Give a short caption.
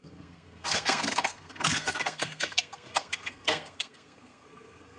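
A car tyre rolling over and crushing hard plastic toy vehicles.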